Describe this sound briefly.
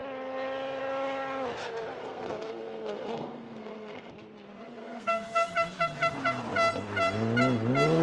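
World Rally Cars, 1.6-litre turbocharged four-cylinders, accelerating hard past one after another at full revs.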